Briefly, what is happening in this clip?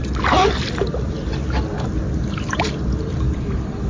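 Swamp water sloshing and splashing as a hand scoop net is swept through it and lifted out.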